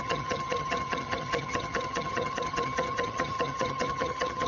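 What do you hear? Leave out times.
Jensen 25GR toy live-steam engine running steadily, its flywheel spinning fast. It makes a rapid, even ticking rhythm over a steady high tone.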